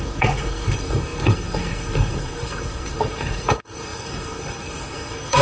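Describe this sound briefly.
Light knocks and scrapes of a spoon moving fish pieces around in a stainless steel pot of curry.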